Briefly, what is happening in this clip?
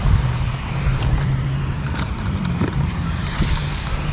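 A steady low motor hum, with a few faint clicks over it.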